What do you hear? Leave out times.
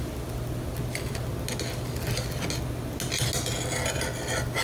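A few light metallic clicks and taps from a metal spatula and cookies against a wire cooling rack.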